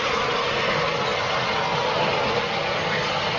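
A large batch of fish balls and pea eggplant stir-frying in a wok over a gas burner: a steady burner roar with continuous sizzling.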